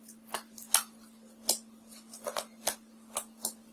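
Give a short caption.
Clear slime being squeezed and poked by hand as pigment powder is kneaded in.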